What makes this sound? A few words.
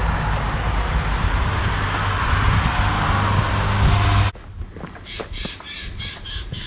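outdoor ambience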